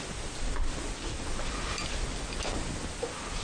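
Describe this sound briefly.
Irregular light metallic clicks and taps from hand tools on a Moto Guzzi motorcycle fork leg.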